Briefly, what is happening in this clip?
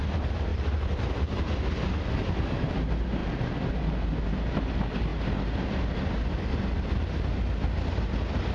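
Freight cars of a long CN mixed freight train rolling past close by: a steady rumble of steel wheels on rail.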